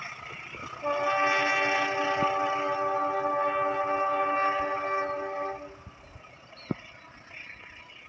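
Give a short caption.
Box-nose diesel locomotive hauling a passenger train passes close by.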